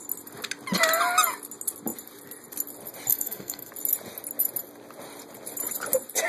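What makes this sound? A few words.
squeaky toy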